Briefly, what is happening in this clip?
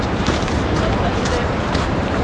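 Wind and surf on an open sandy beach, a steady rushing noise, with the runner's footsteps on the sand.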